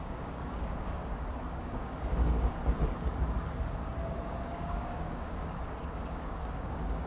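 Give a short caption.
Road and wind noise from a Commuter Cars Tango, a narrow electric car, at freeway speed among traffic.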